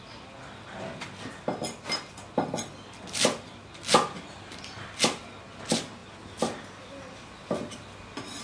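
Cleaver chopping garlic chives on a thick wooden chopping block: about ten separate knocks, unevenly spaced, starting about a second in.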